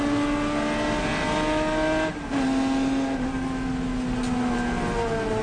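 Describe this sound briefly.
Mk3 Ford Capri race car's engine at high revs, heard on board, the revs climbing steadily.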